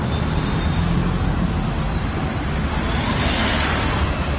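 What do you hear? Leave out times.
Busy city street traffic: cars and a double-decker bus running past, a steady roar with a deep rumble underneath.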